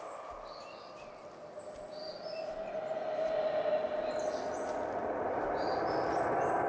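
Forest ambience: scattered short bird chirps over a steady rushing noise that dips early on and then swells again.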